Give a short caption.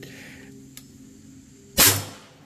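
Single shot from a short-barreled VKS air launcher running on a high-pressure air tank.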